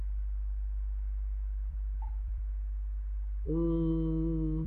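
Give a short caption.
A steady low hum throughout.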